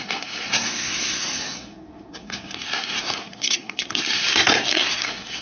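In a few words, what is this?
plastic packaging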